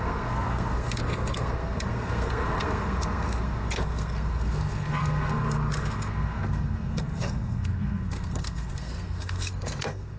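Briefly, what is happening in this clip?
Intermittent metallic clicks and clinks of hand tools and pliers working wires into a breaker panel, with a few sharper clicks.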